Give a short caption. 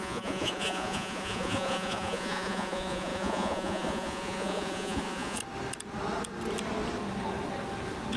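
Indistinct chatter of people talking nearby over a steady background din.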